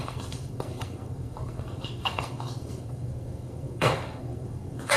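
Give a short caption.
Kitchen counter handling sounds.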